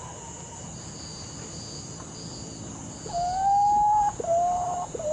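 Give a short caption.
Potoo singing.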